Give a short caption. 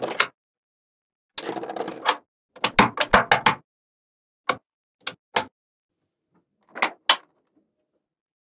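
Small magnetic balls clicking and clattering as strips and clusters of them are snapped onto a structure: bursts of rapid sharp clicks with rattling, separated by silent gaps.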